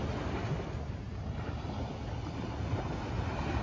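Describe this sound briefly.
Small waves breaking and washing up a sandy beach, a steady surf wash that swells and eases, with wind buffeting the microphone.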